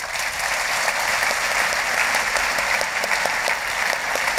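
An audience applauding: a dense, steady patter of clapping that starts abruptly, with a few louder single claps standing out about three seconds in.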